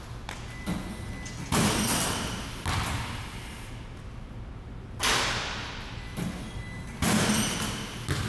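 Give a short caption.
Basketball impacts in a large echoing gym: a sharp crack.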